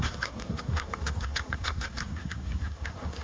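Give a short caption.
A skinny pig (hairless guinea pig) chewing a juicy cherry tomato: rapid, moist clicking and munching that runs on steadily.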